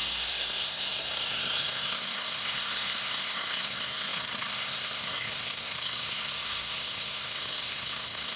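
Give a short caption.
Rattlesnake's tail rattle buzzing continuously, a dense, high, hissing whir that holds steady without a break.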